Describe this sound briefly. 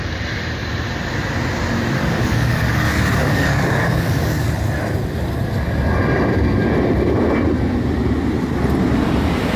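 Twin CFM56 turbofan engines of an Airbus A320-214 running at takeoff thrust as it lifts off and climbs out.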